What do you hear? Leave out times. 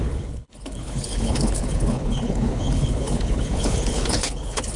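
Vehicle engine drone and road rumble heard from inside a vehicle driving a rough dirt mountain road, with scattered bumps and rattles.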